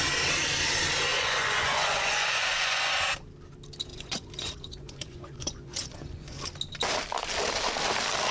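Loud steady hiss of air escaping from a scuba diver's full-face mask as it is pulled off, cutting off suddenly about three seconds in. Scattered clicks and knocks of the dive gear being handled follow, and near the end a plastic shopping bag rustles.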